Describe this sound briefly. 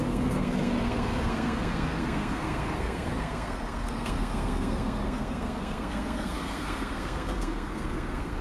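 A motor vehicle's engine going by.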